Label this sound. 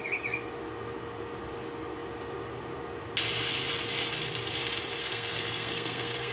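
arc welder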